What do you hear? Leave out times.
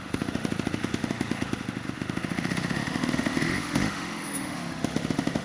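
Trials motorcycle engine (a Scorpa) revving up and down as the throttle is worked over rough, rocky ground.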